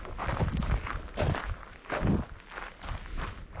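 Footsteps of a person walking close to the microphone, about two steps a second.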